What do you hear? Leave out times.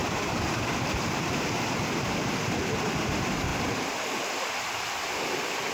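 Fast brown floodwater rushing through a breach in a road embankment: a loud, steady noise of turbulent water.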